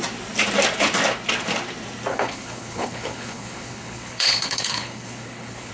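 Tableware clinking and knocking: a run of light knocks, then one sharp, ringing clink past the middle, over a low steady hum.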